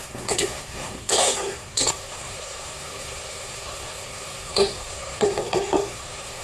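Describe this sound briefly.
Vegetables sizzling steadily as they fry in a metal pressure cooker, with bursts of a spoon scraping and clinking against the pot as they are stirred.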